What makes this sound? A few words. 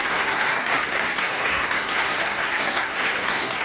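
audience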